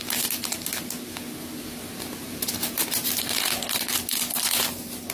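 Clear plastic wrapping crinkling and crackling as it is handled, in a string of short crackles that thicken into a louder cluster a little past halfway.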